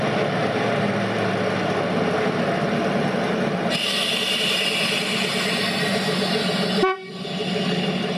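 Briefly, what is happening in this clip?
Class 03 diesel shunter's Gardner eight-cylinder diesel engine running steadily as the locomotive moves slowly along the line.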